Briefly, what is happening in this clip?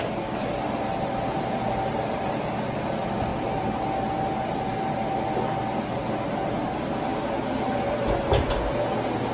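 Steady fan noise.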